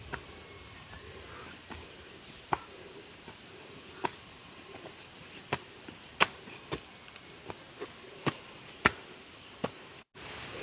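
Steady high-pitched drone of insects in the forest, with scattered sharp clicks and ticks every second or so. The sound cuts out for an instant near the end.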